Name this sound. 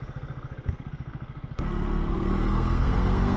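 motorcycle engine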